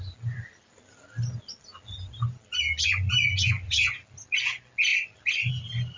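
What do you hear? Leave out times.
House sparrows chirping.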